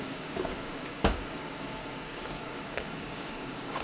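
Cardboard graphics-card packaging and its foam insert being handled, with one sharp knock about a second in and a couple of lighter taps.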